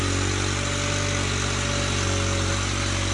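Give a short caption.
A Ventrac 4500Z compact tractor's engine running steadily just after starting.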